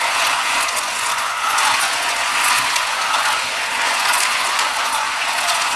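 Very old hand-cranked meat grinder crushing roasted sunflower seeds into meal: a steady gritty grinding dotted with many small cracks and clicks.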